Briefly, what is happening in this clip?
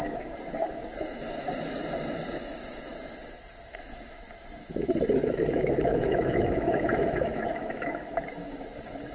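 Scuba diver breathing through a regulator underwater.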